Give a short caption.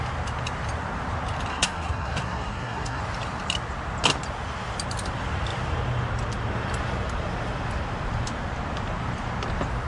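Metal parts of key-in-knob door locks clicking and clinking as they are handled and taken apart by hand for rekeying.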